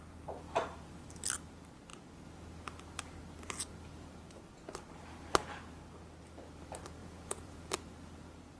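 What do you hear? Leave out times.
Metal tweezers picking at and lifting a cut-out of layered masking-tape circles on a paper journal page.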